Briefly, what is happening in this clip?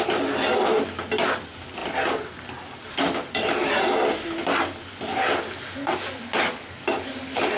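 A metal spatula stirring and scraping a thick mixture of reduced milk and khoa around a nonstick pan, with frequent clicks of the spatula against the pan and a steady sizzle as the mixture cooks down towards a dry sandesh dough.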